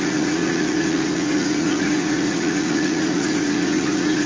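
Aquarium pump running with a steady electric hum and a faint hiss of moving water or air.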